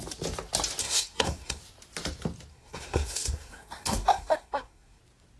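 Rapid clicking and knocking of a small ball and a cat's paws skittering on a hardwood floor during a chase, with a few short falling chirps about four seconds in. The clatter stops about four and a half seconds in.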